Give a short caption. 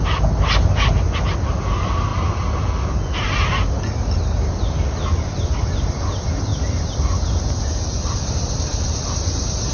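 Outdoor ambience: a steady high insect drone over a low rumble.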